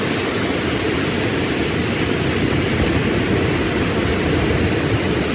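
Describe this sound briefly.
Surf: small ocean waves breaking and washing on a sandy beach, a steady rush of water.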